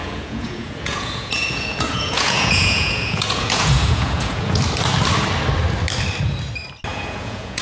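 Badminton play: sharp racket strikes on the shuttlecock mixed with squeaking shoes and footfalls on a wooden sports-hall floor. The sound cuts out abruptly twice, just after the start and about six and a half seconds in.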